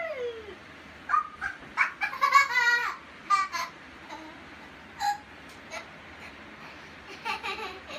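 A young child squealing and laughing: one long falling squeal at the start, then a run of short laughing cries between about one and three and a half seconds in, and a couple more later.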